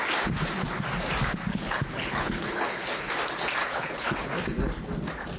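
Audience applauding, a dense spatter of hand claps that thins out near the end.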